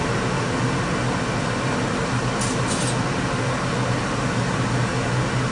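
Steady fan-like mechanical hum and hiss in a small kitchen, with two short, high rustles close together about three seconds in.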